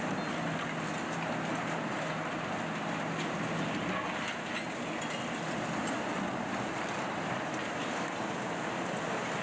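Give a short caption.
Diesel engine of a Kiesel KTC 390 demolition excavator running steadily, with the grinding and crunching of demolition rubble and a few scattered knocks.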